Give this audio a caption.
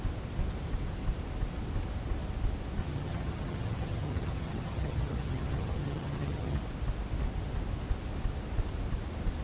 Soundscapes > Nature
2025 09 08 01h55 Gergueil in combe de poisot - Vorest valley ambience
Subject : Ambience recording of the forest. Inside a "combe" (bottom of valley) forest. Microphone was under a bolder/rock with a tree ontop a few meters from the path. Date YMD : 2025 September 08, 01h55 Location : Gergueil 21410 Bourgogne-Franche-Comté Côte-d'Or France. Hardware : Zoom H2n XY mode. Small rig magic arm. Weather : Rain. Processing : Trimmed and normalised in Audacity. Zoom was set at 6gain, added a little in post. Notes : Nothing of significance, I don't hear many animals sadly. There is a thunderstorm and heavy rain in the recording.
21410, ambiance, ambience, combe, Cote-dor, country-side, field-recording, forest, France, Gergueil, H2n, nature, night, rural, Tascam, valley, XY, Zoom